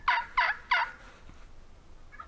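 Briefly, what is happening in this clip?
Rio Grande wild turkey gobbler gobbling close by.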